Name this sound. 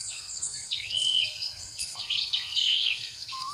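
birds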